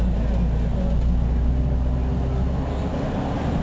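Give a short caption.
Steady low engine and road rumble heard from inside a minibus's cabin as it drives on wet roads in heavy rain.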